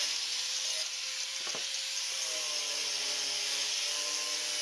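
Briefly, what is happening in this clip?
Angle grinder running a blue clean-and-strip abrasive disc over a steel plate, scouring off mill scale and rust with a steady harsh hiss. The motor's whine dips and recovers several times as the disc is loaded against the plate.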